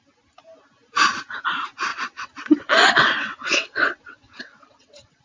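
A person's short breathy puffs and gasps through the mouth, coming quickly one after another, with one louder voiced rise in the middle.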